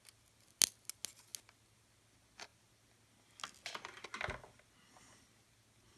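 Small handling sounds of fingers working wires into a plastic tool housing: a few sharp clicks, the loudest about half a second in, then a burst of scraping and clicking near the end.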